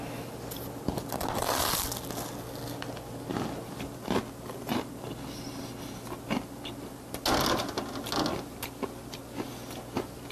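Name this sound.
bread crunching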